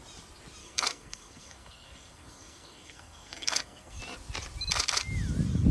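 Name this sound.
camera shutter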